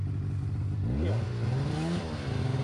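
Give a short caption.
Ski-Doo Summit snowmobile engine running at a low steady pitch.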